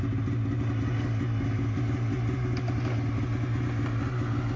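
Arctic Cat mountain snowmobile's two-stroke engine running steadily at a low idle, with a constant low hum.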